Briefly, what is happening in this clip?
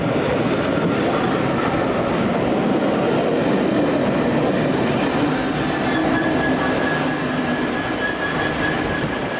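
Rake of railway passenger coaches running past close by, a loud steady rumble of wheels on rail with clattering over the rail joints.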